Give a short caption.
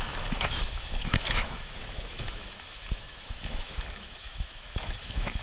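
Kayak paddle strokes splashing and dripping in fast, rippling river current, with rushing water and wind buffeting the camera microphone.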